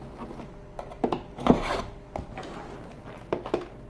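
Cardboard jigsaw puzzle box being opened by hand: rubbing and scraping of card with a few light knocks and clicks.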